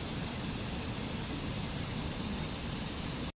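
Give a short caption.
Steady rush of a waterfall.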